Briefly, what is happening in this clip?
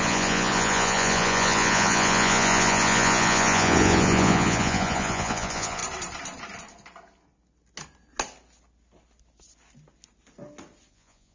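Steady mechanical running of an old metal-cutting circular saw (cold saw) powered by a Blackstone BG 11050-FullPower petrol generator.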